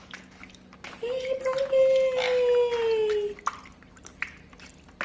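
Water splashing and dripping in a shallow plastic bath dish as a bathing cockatiel flaps in it and a hand splashes water onto her: many small splashes and drips. Partway through, a voice holds one long note for about two seconds, sliding slightly down in pitch.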